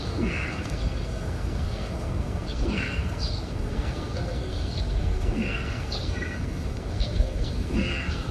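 Repeated exertion sounds from a seesaw pulldown workout, once about every two and a half seconds: each pull of the sack-weighted playground seesaw handles brings a short low rising note and then a brief hiss. Birds chirp now and then in the background.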